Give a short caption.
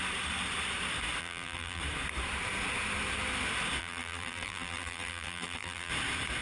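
Wind rushing over the microphone of an ATV riding fast on a dirt road, with the quad's engine and tyres running under it; the rush swells and eases in slow waves as speed changes, with scattered sharp ticks of gravel.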